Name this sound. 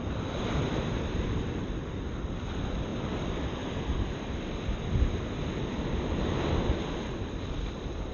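ocean waves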